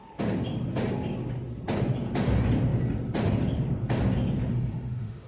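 A run of heavy metallic knocks and clanks, about seven spread unevenly over five seconds, over a steady low hum, from steel machinery in a welding shop.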